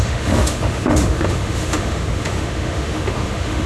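Steady low rumble of indoor background noise, with a few faint knocks and brief faint voices in the first second and a half.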